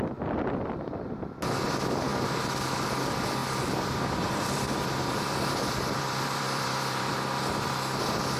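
Wind buffeting the microphone, then, cutting in abruptly about one and a half seconds in, a steady engine drone on an airfield ramp, with a constant low hum and a fainter higher whine that hold unchanged.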